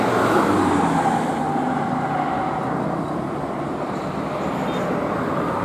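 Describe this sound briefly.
Jet airliner engines running.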